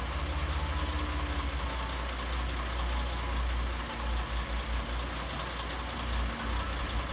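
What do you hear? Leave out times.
Heavy diesel engines of a wheel loader and a dump truck running with a steady low rumble. One engine revs up and down again and again as snow is scooped and dumped into the truck.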